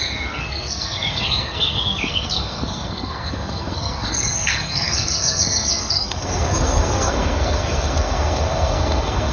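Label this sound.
songbird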